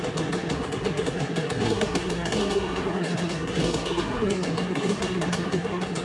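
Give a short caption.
1986 Honda CR 125's single-cylinder two-stroke engine running steadily at idle, just brought back to life after a rebuild.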